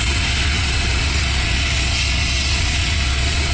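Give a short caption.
Airbrush spraying paint: a steady hiss of compressed air.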